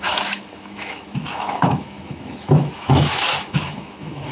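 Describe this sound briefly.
A wooden shoe-cabinet drawer being slid into its runners and pushed shut, with irregular scraping, knocks and clicks of wood on wood.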